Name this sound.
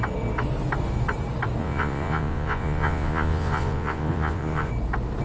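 truck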